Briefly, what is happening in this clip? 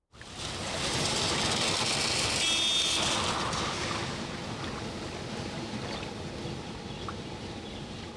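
Flooded city street ambience.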